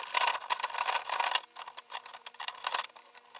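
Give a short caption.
Small metal hand tools clicking and ticking irregularly as nylock nuts are tightened onto the mounting bolts of a light fixed in a plastic RV fridge vent, with a faint steady hum underneath.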